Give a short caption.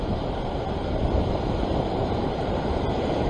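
Ocean surf churning and washing against rocks, with wind buffeting the microphone.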